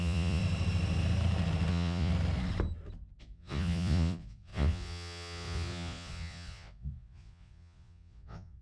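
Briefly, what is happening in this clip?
Cordless drill driving a bolt through a recessed D-ring anchor point, in several runs.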